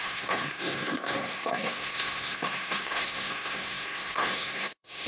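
Chopped onions sizzling in hot oil in a metal kadai, stirred with a spatula that scrapes and knocks against the pan now and then. The sound drops out for a moment near the end.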